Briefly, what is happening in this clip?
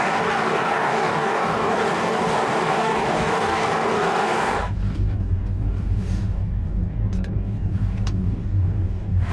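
Combine harvester and tractor engines running steadily under harvesting load, with a constant mechanical hum.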